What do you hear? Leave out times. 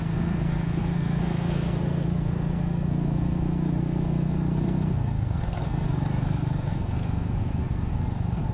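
Motorcycle engine running steadily under way, with wind rushing past.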